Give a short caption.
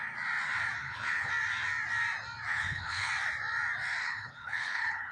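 A dense background chorus of many birds calling, short calls overlapping without a break, over a low steady rumble.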